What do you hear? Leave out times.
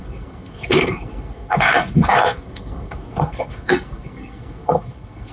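Handfuls of wet diced raw chicken dropped into a stainless steel scale bowl.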